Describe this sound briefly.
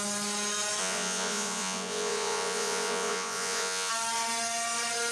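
CNC router spindle whining as its bit cuts a design into a wooden door panel, with the hiss of the cutter in the wood.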